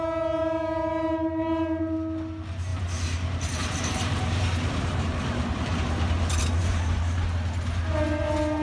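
A passing diesel locomotive's horn sounds one long blast that stops about two and a half seconds in, over the engine's steady low rumble. Then the rumble and clatter of the train going by carry on, and a second, shorter horn blast comes near the end.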